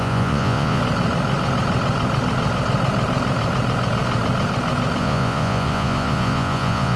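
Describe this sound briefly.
Cummins ISB 5.9-litre inline-six turbo diesel of a Ford F800 truck running steadily.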